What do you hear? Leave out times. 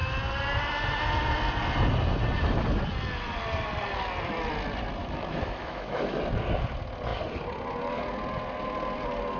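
Energica EGO electric motorcycle riding at low speed: its motor whine rises and falls in pitch with speed over wind rumble on the mount.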